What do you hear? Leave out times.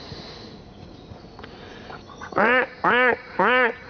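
Pet duck quacking.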